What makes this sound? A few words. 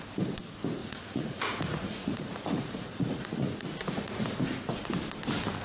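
footsteps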